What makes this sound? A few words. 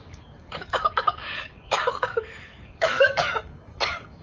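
cough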